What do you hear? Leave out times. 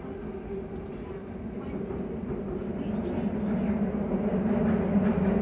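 Interior running noise of a Nagoya Meijo Line 2000 series subway train in the tunnel as it approaches a station: a steady rumble with a held low hum.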